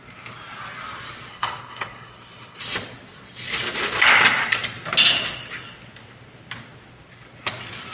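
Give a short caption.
Scattered clicks, taps and short scrapes of hand work on a large glass pane as wet window-tint film is pressed in along the top edge of the frame.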